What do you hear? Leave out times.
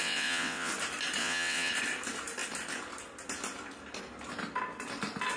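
Many marbles rolling and clattering down a marble run.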